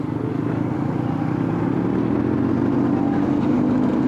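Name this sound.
motorcycle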